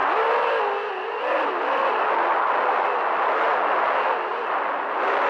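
FPV racing quadcopter's motors and propellers whining as heard from its onboard camera, the pitch wavering up and down with the throttle over a steady rush of wind noise.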